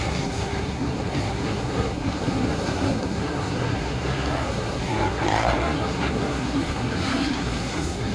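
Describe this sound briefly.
Dozens of off-road dirt bikes launching from a mass race start and accelerating away, a dense wall of overlapping engine noise with many revs rising and falling as riders shift and open the throttle.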